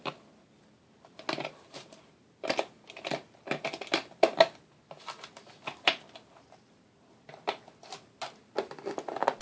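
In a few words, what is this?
plastic bottle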